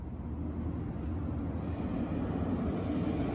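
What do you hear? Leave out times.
18-wheeler air horn blowing over the low rumble and tyre noise of a passing semi truck.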